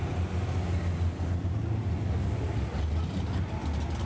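Vehicles driving slowly past close by, among them a military six-wheel cargo truck, making a steady deep engine rumble.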